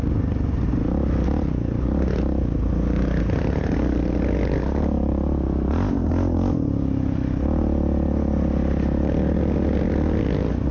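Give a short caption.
ATV engine running under load on a trail, its pitch rising and falling as the throttle is worked, with frequent rattles and knocks from the bumpy ride.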